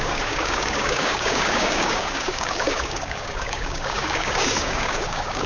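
River water running steadily, an even rushing sound.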